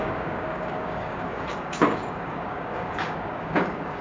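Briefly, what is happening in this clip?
The reverberation of an AR-15 rifle shot dies away in an indoor shooting range over a steady background noise. A few sharp knocks follow.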